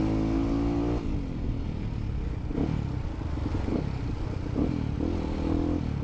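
Yamaha WR155R supermoto's single-cylinder engine under way. It runs steadily, the revs drop sharply a little over half a second in, then rise and fall several times in quick succession before it settles into a steady pull again near the end.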